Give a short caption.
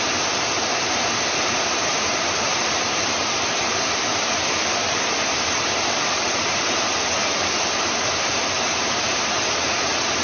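Rain falling steadily, an even, unbroken hiss.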